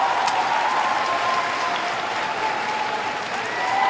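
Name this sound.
crowd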